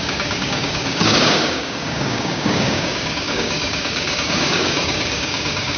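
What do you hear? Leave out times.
Roller-shutter production machinery running: a few separate clanks.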